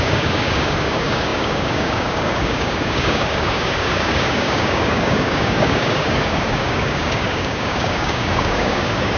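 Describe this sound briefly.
Sea surf washing in among boulders on a rocky shore.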